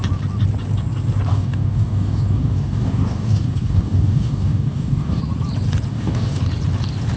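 Puppies licking and chewing at a cut watermelon: scattered small wet clicks over a steady low outdoor rumble, with a few faint short warbling chirps now and then.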